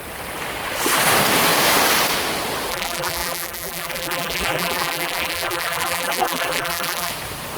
隘門沙灘, Huxi Township - the waves
In the beach, Sound of the waves
Zoom H2n MS +XY
Husi Township, 澎20鄉道, 21 October 2014